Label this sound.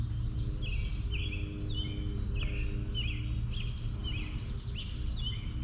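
bird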